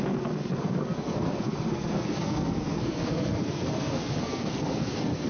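Thunderstorm with heavy rain: a continuous low rumble of thunder over the wash of the downpour.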